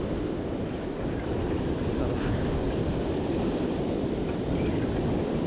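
Steady wind rumbling on the microphone, with surf breaking on the beach underneath.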